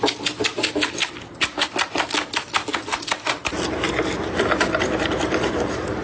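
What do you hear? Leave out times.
Radial arm saw running and cutting into a large square timber to form a tenon, its motor holding a steady pitch that changes in steps between cuts.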